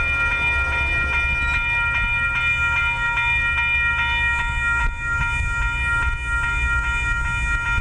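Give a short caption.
Railroad grade-crossing warning bell ringing steadily over a low rumble.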